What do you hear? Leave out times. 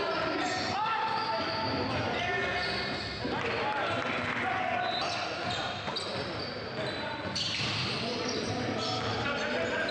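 Live basketball game sound in a gym: the ball bouncing on the hardwood court, with players' voices and calls, all echoing in the large hall.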